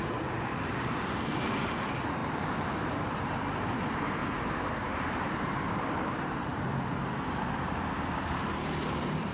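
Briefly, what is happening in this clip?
Steady highway traffic: a continuous stream of cars and small motorcycles passing, tyre noise under engine notes that come and go and rise and fall as each vehicle goes by.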